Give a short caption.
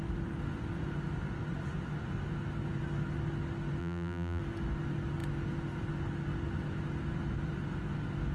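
Cabin noise of a jet airliner taxiing on the ground: a steady low rumble with a constant engine hum at idle thrust and faint air-system hiss.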